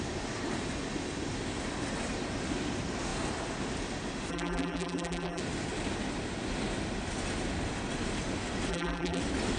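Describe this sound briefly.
Freight train of empty steel coal hopper cars rolling past close by, steel wheels running steadily over the rails.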